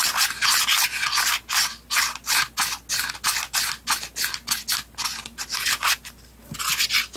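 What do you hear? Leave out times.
Green hard-plastic diamond-painting trays handled by fingers.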